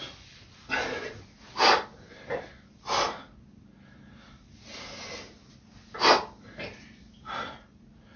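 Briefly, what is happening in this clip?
A man's heavy, forceful breathing as he strains through pull-ups weighted with a 20 kg backpack.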